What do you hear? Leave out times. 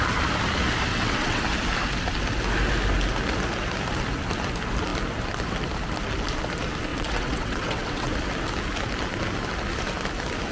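Heavy rain pouring steadily, with scattered sharp ticks of individual drops striking close by.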